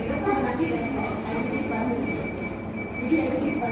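Indistinct background chatter of people, with a steady high-pitched whine that drops out briefly now and then.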